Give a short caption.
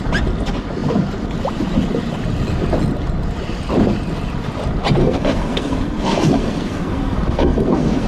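Wind on the microphone and choppy water lapping against a small boat's hull, a steady rush with scattered light knocks.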